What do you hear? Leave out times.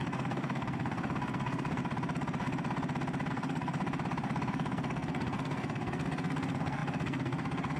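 Sumo Rato SE150M 15 hp single-cylinder gasoline engine running steadily and unloaded, at a constant speed.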